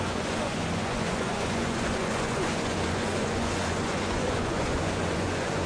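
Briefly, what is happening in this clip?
Motor yachts cruising past: a low engine drone over the steady rush of water from their wakes, with some wind on the microphone.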